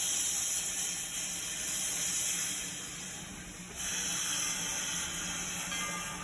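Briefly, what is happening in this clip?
Narrow-gauge steam locomotive moving slowly, hissing loudly as steam blows from the front of its cylinders.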